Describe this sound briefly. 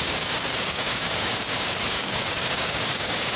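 Kapuzbaşı waterfall.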